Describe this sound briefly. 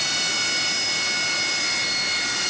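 Jet engine of a taxiing AV-8B Harrier II, a Pegasus turbofan, giving a steady high whine over a loud rush.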